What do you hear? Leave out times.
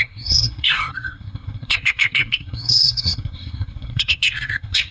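Orange-headed thrush (anis merah) singing loudly in repeated bursts of varied whistles, rapid trills and clicking notes, with short pauses between phrases. A steady low background hum runs underneath.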